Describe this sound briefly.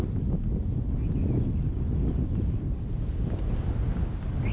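Wind buffeting the camera's microphone during a walk, a steady low rumble that swells and eases with the gusts.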